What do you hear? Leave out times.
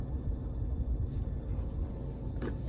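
A small dog panting over the steady low rumble of a car cabin on the move.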